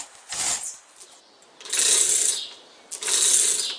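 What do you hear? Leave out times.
Manual chain hoist being worked hand over hand to lower a hanging load.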